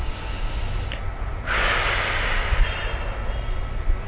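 A woman's long audible breath while holding a deep yogic squat. It starts about two seconds in and fades toward the end, over a low steady rumble.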